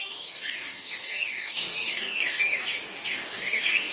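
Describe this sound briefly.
Summer meadow ambience: many small birds chirping and singing continuously, with buzzing insect trills at intervals.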